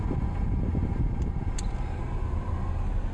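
Inside a moving car: a steady low rumble of engine and road noise, with a couple of faint ticks.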